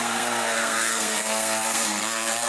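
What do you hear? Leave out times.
Small race car's engine revving hard and dropping back again and again as the car accelerates and brakes between slalom cones, its pitch rising and falling many times.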